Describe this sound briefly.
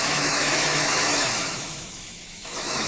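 Countertop blender running, blending walnuts and milk into walnut (nogada) sauce.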